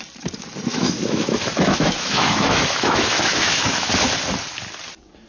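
Digging and scraping at a quartz-bearing rock face: a dense, crackly rattle of loose grit, soil and small stones being scraped and falling, which stops suddenly near the end.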